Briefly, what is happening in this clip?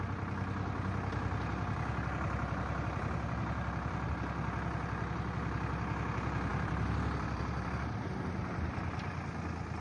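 Sonalika DI 745 III tractor's three-cylinder diesel engine running under way, close up from the driver's seat, its note swelling and easing with the throttle.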